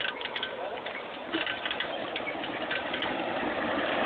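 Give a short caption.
Bicycle rattling and ticking over a rough dirt road.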